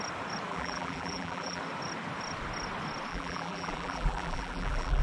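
Creek water running over rocks with a steady hiss, and an insect chirping at an even pace of about four short high chirps a second; a few low thumps and rustles near the end.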